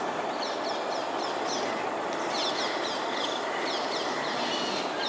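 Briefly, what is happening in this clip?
Outdoor ambience: a steady high-pitched drone over a broad hiss, with short bursts of rapid, high-pitched bird chatter several times.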